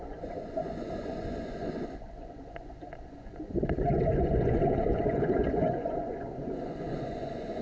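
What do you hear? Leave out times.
Scuba diver breathing through a regulator underwater. Each breath is a short hiss on the inhale.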